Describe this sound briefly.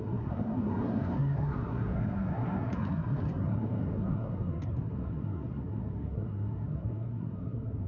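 Cabin sound of a BMW F80 M3's twin-turbo S55 inline-six, fitted with upgraded Pure Turbos, cruising with a steady low drone under the road noise.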